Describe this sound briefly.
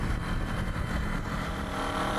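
1970 Honda CB350's air-cooled parallel-twin engine running on the road.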